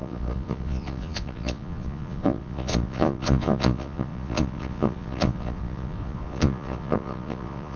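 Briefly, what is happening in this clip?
Hand tool tightening the contact screws on a voltage regulator's terminals: sharp metallic clicks of tool on screw and terminal, singly and in quick bunches, over a low steady rumble.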